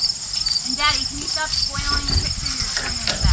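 Insects chirping in a steady chorus: a high, even buzz with short, regular chirps about three a second, typical of crickets.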